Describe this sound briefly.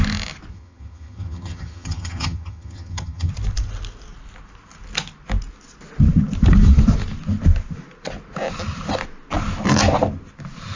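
Paper lid of a Peyoung instant yakisoba tray being pulled and peeled off the plastic tray in a run of irregular scraping, tearing strokes.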